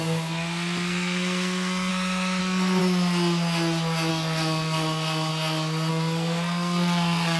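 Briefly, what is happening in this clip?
Electric orbital sheet sander running steadily, its pad scrubbing over a wooden cheese board with cured epoxy resin to smooth away resin leftovers and imperfections.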